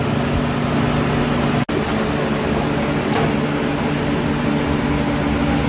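Steady low hum of running shop machinery, with one sharp click, a tap of metal, about three seconds in. The sound cuts out for an instant about one and a half seconds in.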